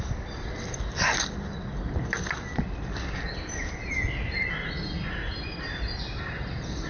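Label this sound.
crow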